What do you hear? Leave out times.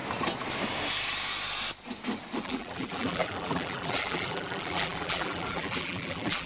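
Steam locomotive working.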